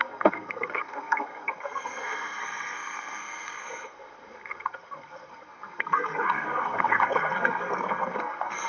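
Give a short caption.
Scuba diver breathing through a regulator underwater.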